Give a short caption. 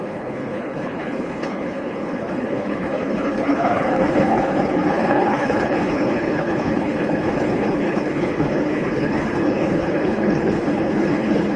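Airbus A320neo's underwing turbofan engines, Pratt & Whitney geared turbofans, spooling up to takeoff thrust heard from inside the cabin.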